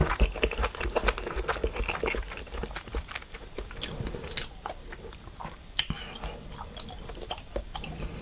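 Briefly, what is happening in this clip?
Close-miked chewing of chewy seafood: wet mouth clicks and smacks throughout.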